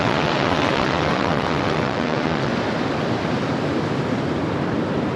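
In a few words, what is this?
wind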